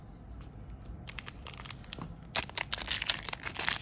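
Foil wrapper of a Magic: The Gathering Ultimate Masters booster pack crinkling and crackling as it is handled and torn open. It is faint at first and thickens into a dense run of crackles from about halfway through.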